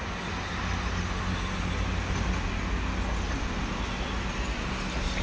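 Steady outdoor background noise: a low rumble under an even hiss.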